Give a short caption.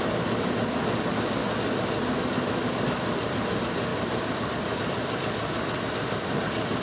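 Dodge Ram 1500's 318 (5.2-litre) Magnum V8 idling steadily under the open hood, on a newly fitted lower intake plenum. After a suspected exhaust or vacuum leak, it sounds better now.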